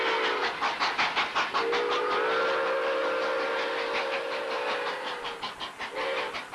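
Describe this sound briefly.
K1 Pacific-type steam locomotive working a commuter train away from a station, its exhaust beating in a fast even rhythm.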